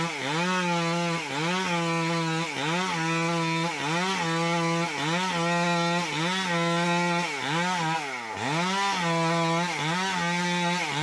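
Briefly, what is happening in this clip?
Two-stroke chainsaw ripping a suren log lengthwise into beams at full throttle.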